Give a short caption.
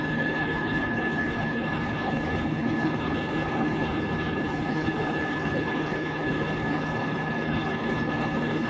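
Airbus A320 cabin noise in the climb after takeoff: a steady rush of engine and airflow noise, carrying several steady hum tones.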